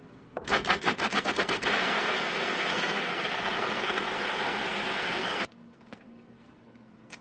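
Food processor blending garlic scapes, walnuts and cheese into pesto: a quick run of short pulses, then a steady run for about four seconds that cuts off suddenly.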